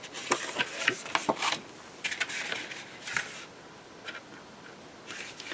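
Black cardstock being handled and pressed into its score-line fold: clusters of short, crisp paper rustles and scrapes, busiest in the first few seconds, a quieter stretch, then a few more near the end.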